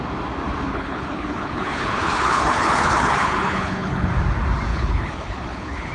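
Low rumble of a freight train of tank wagons moving away. Over it, the noise of a passing vehicle swells and fades in the middle.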